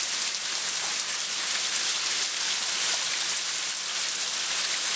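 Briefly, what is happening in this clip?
Torrential rain pouring down on parked cars and a flooded parking lot: a loud, steady hiss of heavy rain with no letup.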